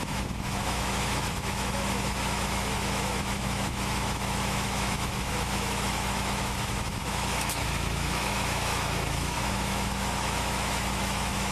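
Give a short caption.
Small-engine pressure washer running steadily, with the hiss of its high-pressure spray from the wand; the engine's note shifts several times.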